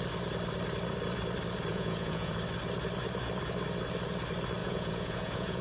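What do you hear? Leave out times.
A 50 hp Mercury outboard motor idling steadily with its cowling off. No cooling water is coming out of its tell-tale hole: the water pump isn't moving water, from either a bad pump or a clog.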